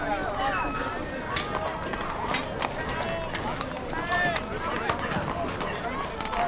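Street bustle of indistinct voices with scattered knocks, then near the end three loud dog barks in quick succession.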